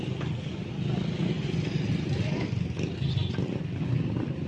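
Motorcycle and road-traffic engines running, a steady low rumble.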